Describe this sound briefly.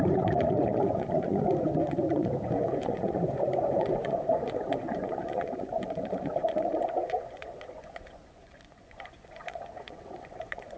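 Scuba regulator exhalation underwater: exhaled air bubbling and rushing out in long breaths.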